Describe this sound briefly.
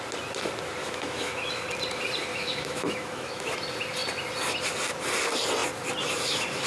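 Sneaker footsteps and taps on a wooden porch deck: scattered soft scuffs and single sharp taps.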